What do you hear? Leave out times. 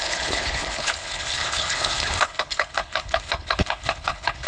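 Kitchen knife on an onion over a wooden cutting board.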